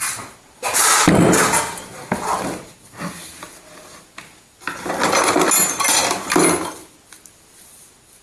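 An old wooden box thumped down on a wooden table and handled, its hinged lid swung open, giving knocks and clatter in two bursts: one starting about a second in with the loudest knock, another about five seconds in.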